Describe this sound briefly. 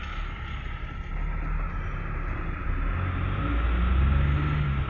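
Cabin sound of a GAZ Gazelle Next minibus on the move.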